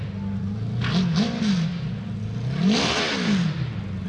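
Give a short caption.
Dirt bike engine revving.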